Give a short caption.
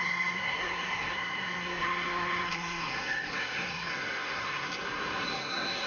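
Porsche 991 GT3 Cup race car's flat-six engine heard from inside the cockpit, running hard: its note climbs and drops with gear changes.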